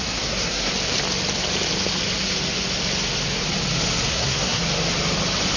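Auto-rickshaw engine running steadily under a dense, even hiss of heavy rain and wet road, heard from inside the rickshaw.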